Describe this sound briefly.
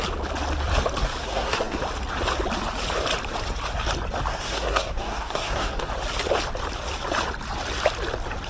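Fast-flowing floodwater rushing and splashing, a steady, irregularly churning noise with a constant deep rumble underneath.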